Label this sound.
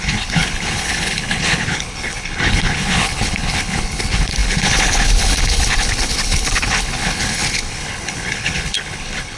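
skis on snow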